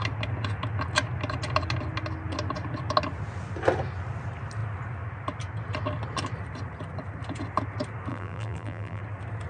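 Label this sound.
bolts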